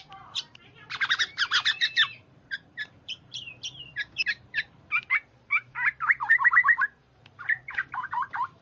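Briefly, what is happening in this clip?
Oriole (kepodang) calls played as a bird-lure recording.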